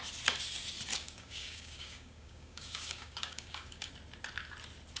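Light rustling and small clicks of cardstock pieces being handled and set down on the work surface, with a short quiet stretch about two seconds in.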